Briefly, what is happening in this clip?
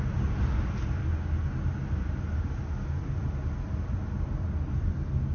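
Steady low rumble of a car driving along a road, with engine and tyre noise heard inside the cabin.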